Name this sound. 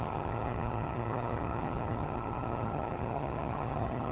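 milling machine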